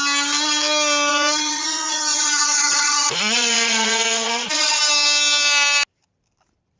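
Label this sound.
reciprocating saw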